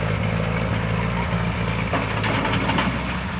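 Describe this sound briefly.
Old farm tractor's engine running steadily while the tractor drives through brush, its engine speed shifting a few times.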